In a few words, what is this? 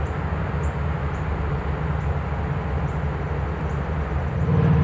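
ambience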